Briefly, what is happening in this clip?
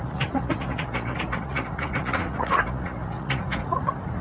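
Backyard hens clucking a few times, briefly, among many small taps and clicks, over a steady low hum.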